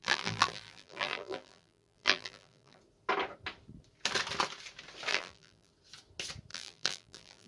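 A deck of oracle cards being shuffled by hand: a series of rustling swishes, then quicker short sharp snaps of the cards near the end.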